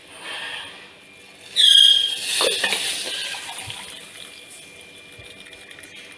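Kitchen handling of a pan of freshly boiled tea at a gas stove: a short ringing metallic scrape about one and a half seconds in, followed by a liquid-like rushing sound as the tea is dealt with.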